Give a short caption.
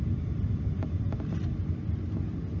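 Low, steady rumble inside the cabin of a Boeing 777-200 taxiing after landing.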